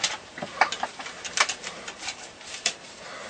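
Light, irregular clicks and taps of a hard Kydex plastic knife sheath and its shoulder rig being handled and set down, about a dozen in the first three seconds.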